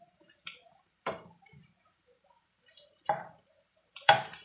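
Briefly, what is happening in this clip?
A spatula knocking and scraping against a nonstick wok as shrimp are stirred in oil, in irregular strokes.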